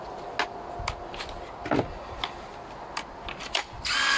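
Makita DTW190Z 18 V cordless impact wrench handled, with a series of plastic clicks and knocks. Near the end its motor is run briefly with the trigger, spinning free with a steady whine.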